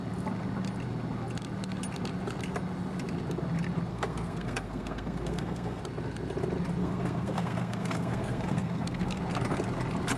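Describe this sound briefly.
Off-road vehicle driving slowly over a rough, rocky dirt track, heard from inside the cab: a steady engine drone under constant rattling and clattering from the jolting ride.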